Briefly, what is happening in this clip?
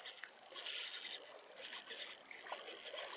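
Ajiking Wahoo Mini spinning reel's drag buzzing in several high-pitched spurts as a hooked sebarau (hampala barb) pulls line.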